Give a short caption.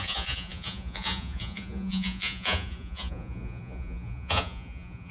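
Water poured into a stainless steel tumbler in a few separate pours, with sharp clinks and knocks of glass and metal between them.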